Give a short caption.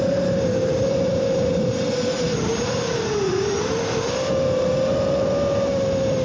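Electric motors and propellers of a small multirotor drone, heard from its onboard camera, whining at a pitch that rises and falls with the throttle.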